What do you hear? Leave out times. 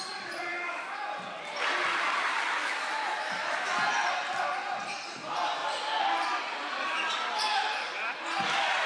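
Live game sound in a gymnasium: a basketball dribbling on the hardwood court, with voices of players and spectators echoing in the hall.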